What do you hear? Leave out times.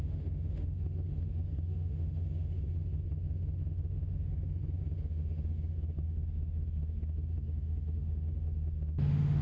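Small-block Chevy V8 of a 1971 El Camino Super Sport running steadily at cruise.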